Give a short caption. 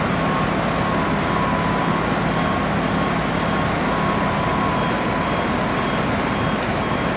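Fire truck engines running steadily: an even, continuous drone with a low hum and a thin, steady high whine over it.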